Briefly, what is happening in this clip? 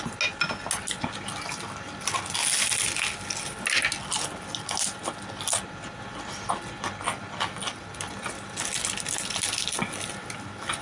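A person eating chicken cabbage soup (shchi) close to the microphone: chewing and mouth sounds in short, scattered bursts, with occasional clicks of a spoon against the bowl.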